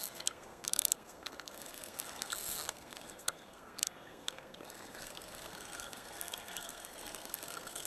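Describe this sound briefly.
Fishing reel being cranked steadily with its gears ticking, as a hooked fish is reeled in on a bent rod.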